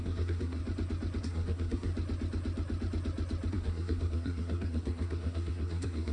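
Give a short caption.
1996 Honda CB500's liquid-cooled parallel-twin engine running at a steady idle.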